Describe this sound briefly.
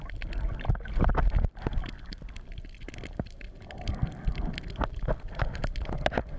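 Muffled underwater sound picked up by a submerged camera.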